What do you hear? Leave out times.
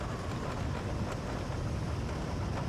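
Wind rushing over the microphone on a moving motorbike heading downhill, over the bike's steady low rumble.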